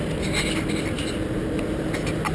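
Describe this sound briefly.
Steady low machinery rumble with a droning hum that fades in and out, and a few light clicks.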